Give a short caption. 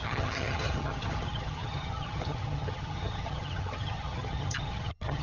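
Rural field ambience: a steady high insect drone over a low steady rumble, with faint short chirps repeating now and then.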